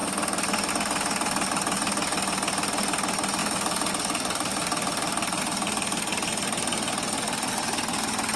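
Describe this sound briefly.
Compact diesel tractor engine running with a steady clatter while it drags a log on a chain.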